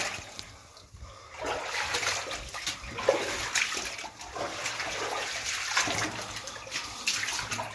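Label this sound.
footsteps in water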